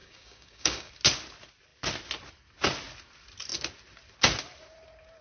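A series of sharp, irregular knocks or clacks, about eight to ten of them, sometimes two or three in quick succession.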